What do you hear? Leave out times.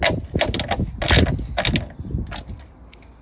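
Small hand ratchet with an 8 mm socket clicking in several quick runs, with short pauses between, as it tightens the screws holding a plastic front grille. A couple of dull knocks are heard along the way.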